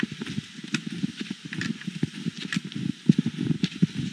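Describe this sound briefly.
Footsteps crunching through snow at a walking pace, soft thuds with a crisp crackle on each step.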